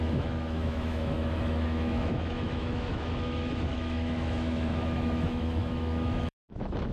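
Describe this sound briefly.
Outboard motor running steadily at speed on a small open boat crossing rough water, with spray and wind noise.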